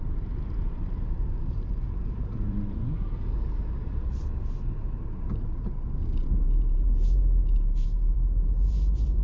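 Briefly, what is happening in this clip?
Car driving slowly along a street, heard from inside the cabin.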